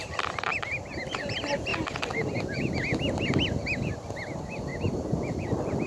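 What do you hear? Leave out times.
Black swan cygnets peeping.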